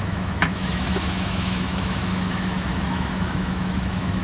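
Batter sizzling on a hot flat iron griddle, the hiss swelling for a second or two just after a single sharp clink about half a second in, over a steady low hum.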